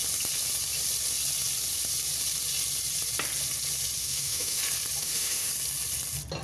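Curry leaves dropped into hot oil in a stainless steel pot, sizzling at once and keeping up a steady, loud sizzle as they are stirred with a wooden spoon. There is a single click about halfway through, and the sizzle dies down near the end.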